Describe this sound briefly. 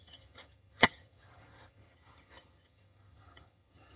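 A cleaver cutting a whole jackfruit on a wooden stump chopping block.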